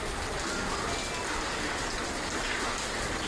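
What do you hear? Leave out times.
Steady rain, an even hiss without a break.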